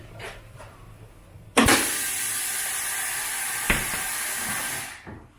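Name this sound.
compressed air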